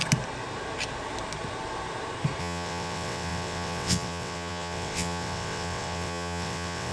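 A few sharp metal clicks as a small screwdriver pries a snap ring out of a valve bore in a 200-4R transmission's front oil pump, the loudest about three and a half seconds in. They sit over a steady background hum.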